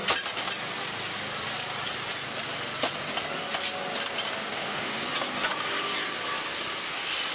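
Steady small-engine drone running close by, with a few light clicks and knocks on top.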